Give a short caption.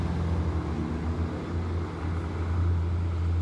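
An SRT THN-class diesel railcar's engines throttle up as the train pulls away from the platform.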